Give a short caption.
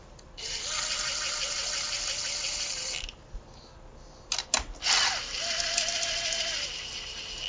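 Cordless impact driver running bolts into an aluminium engine crankcase on its lowest setting, so as not to strip the threads in the case.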